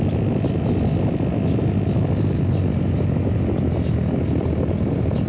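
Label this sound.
RC airplane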